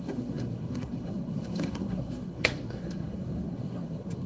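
A few faint clicks of cable handling, then one sharp click a little past halfway as a power cable's plug is pushed home into the equipment chassis's power inlet. A low steady hum of room tone runs underneath.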